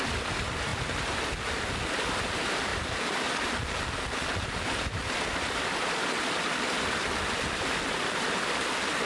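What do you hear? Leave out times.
Small stream cascading over rocks, a close, steady rush of running water.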